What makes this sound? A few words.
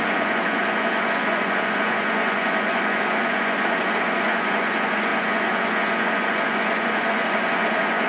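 lathe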